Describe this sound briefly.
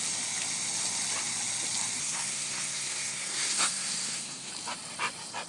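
Garden hose water spray hissing steadily.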